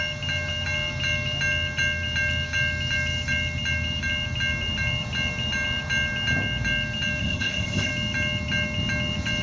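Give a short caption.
Steam locomotive 3801, a 4-6-2 Pacific, approaching with its train.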